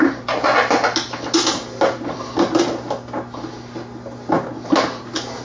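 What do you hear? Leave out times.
Irregular clicks, knocks and rattles of hard plastic parts of a Greenworks electric pressure washer being handled and fitted together by hand, with a white plastic tank being pressed onto the frame.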